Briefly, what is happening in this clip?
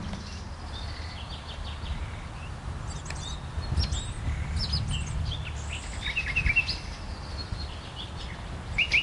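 Songbirds singing: two long, even trills of quickly repeated high notes.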